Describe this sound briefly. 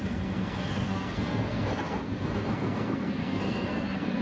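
Double-stack intermodal freight train's well cars rolling past: a steady rumble and clatter of steel wheels on rail, with thin high wheel squeals coming and going.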